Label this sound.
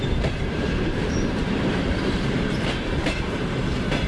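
train wheels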